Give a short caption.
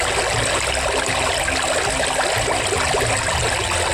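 Steady rushing of running water, like a flowing stream, with no breaks.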